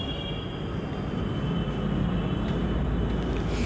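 A low rumble that slowly grows louder.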